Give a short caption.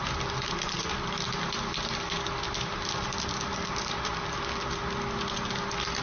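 Paper being folded and creased by hand: faint, irregular crackles and clicks from the stiff paper, busier in a few stretches, over a faint steady hum.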